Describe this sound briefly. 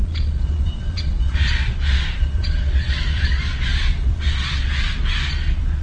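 Eurasian jays giving repeated harsh screeches, with short, sharp single calls of a great spotted woodpecker between them.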